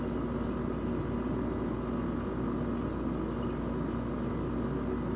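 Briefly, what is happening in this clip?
Steady room hum and hiss with no distinct events.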